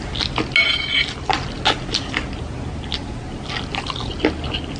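A person eating noodles close to the microphone: wet chewing and mouth smacks with many small clicks. About a second in there is one louder, sharp sound with a brief ring.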